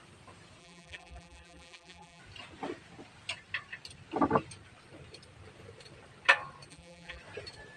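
Irregular metallic clicks and knocks of hand tools and bolts while a starter motor is being fitted under a small vehicle, with a duller knock about four and a half seconds in and a sharp click about two seconds later.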